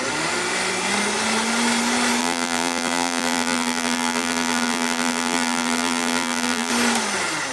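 Vitamix blender running loud, its motor rising in pitch as the variable-speed dial is turned up, then holding a steady high speed while it froths a liquid coffee mix with butter and cream. Near the end the motor winds down, the pitch falling away.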